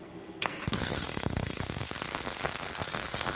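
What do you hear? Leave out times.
MIG welding arc on thin plate with argon shielding gas, at about 75 A and 18.5 V.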